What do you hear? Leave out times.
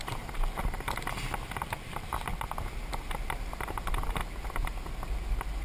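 Mongoose mountain bike being ridden over pavement: a steady low wind rumble on the microphone with frequent irregular clicks and rattles from the bike.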